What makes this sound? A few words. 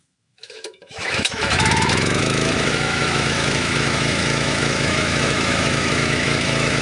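small engine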